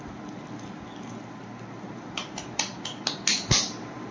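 A quick, irregular run of six or so short, sharp clicks and crackles about halfway through, getting louder towards the end and ending in the loudest one, which has a dull thump under it.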